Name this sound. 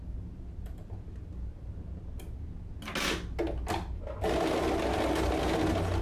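sewing machine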